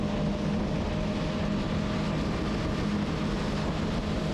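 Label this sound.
motorcycle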